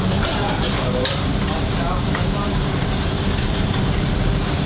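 Restaurant kitchen during service: steady sizzling of food frying in pans over the hum of running extractor hoods, with a few light clinks of plates and utensils.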